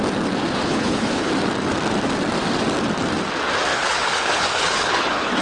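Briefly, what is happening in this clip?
Wind rushing over the onboard camera of a Bixler 3 RC glider in flight: a steady loud rush of air.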